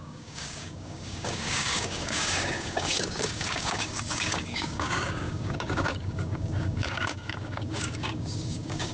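Scattered light metallic clicks, knocks and short scrapes at irregular intervals, from hands and tools working on the car's front suspension, over a steady low hum.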